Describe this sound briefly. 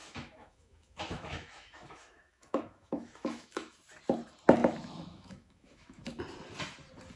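Irregular plastic clicks, taps and rattles from handling a shotgun microphone and fitting it onto the top of an LED light on a mini tripod mount.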